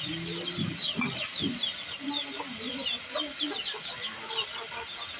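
Chickens clucking, with many short high chirps from small birds throughout and a single sharp knock about a second in.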